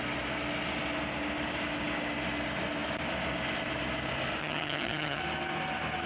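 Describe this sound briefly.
V/Line P class diesel-electric locomotive passing close by with its train: a steady diesel engine note with a few pitched tones over the rumble of wheels on rails.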